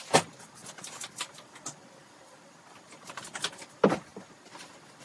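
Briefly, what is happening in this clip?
Clothes and plastic vacuum storage bags being handled and packed into a suitcase: scattered rustles and crinkles with short sharp knocks and clicks.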